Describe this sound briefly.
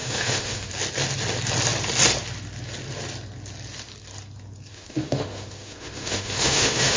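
Thin plastic bag crinkling and rustling as flatbreads are handled inside it, coming in waves with short lulls.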